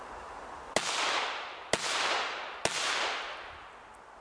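Three Hestia Super Petardy firecrackers going off about a second apart. Each is a sharp bang with a trail that dies away over most of a second.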